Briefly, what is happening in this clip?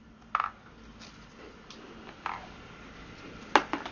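A few light, scattered taps and clicks of small styrofoam balls being set down on cardboard candy boxes and plastic-wrapped candy in a basket.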